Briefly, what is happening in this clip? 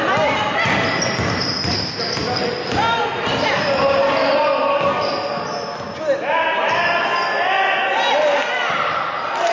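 A basketball bouncing on a hardwood gym floor during play, with players' voices calling out across the court, in the echo of a large gym.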